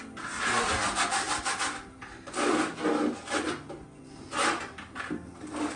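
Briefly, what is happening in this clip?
Dry powder poured and shaken from a bag into a plastic bucket, a rushing hiss that comes in about five separate bursts.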